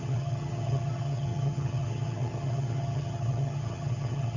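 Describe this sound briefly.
A steady low hum, with a faint, uneven rumble beneath it.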